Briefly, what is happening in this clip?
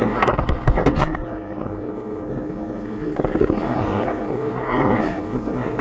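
Ice hockey play heard through a camera mounted inside a goalie's mask: a rough, rumbling scrape of skates on ice and mask handling noise.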